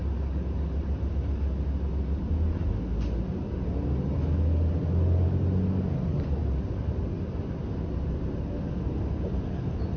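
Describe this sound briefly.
Cabin sound of a 2008 New Flyer D40LF diesel city bus under way: a steady low drone of engine and road noise with a few knocks and rattles.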